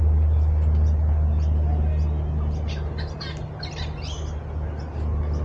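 Birds chirping, with a quick cluster of high calls about halfway through, over a steady low rumble.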